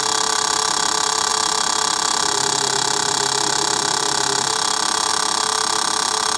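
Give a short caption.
Injector test bench running with a pair of Buell 1125 CR fuel injectors firing rapidly into graduated cylinders: a steady high mechanical buzz.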